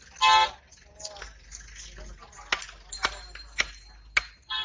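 Sharp knocks of a knife chopping fish on a wooden block, several strikes in the middle of the stretch, with faint clinks. A short, loud horn-like blast comes about half a second in.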